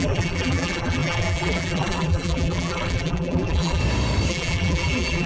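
CSX freight train's cars rolling past: a steady, heavy rumble of steel wheels on rail, with a thin, high wheel squeal held over it.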